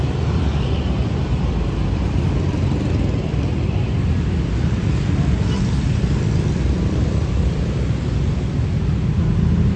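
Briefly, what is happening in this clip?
Road traffic: engines running and vehicles passing.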